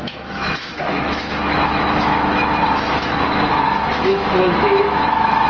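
Steady hum of a running mechanical power press and workshop machinery, with a couple of sharp knocks in the first second.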